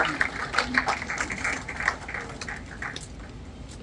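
Scattered audience clapping mixed with low murmuring in a hall, thinning out and stopping about three seconds in, leaving only a low room hum.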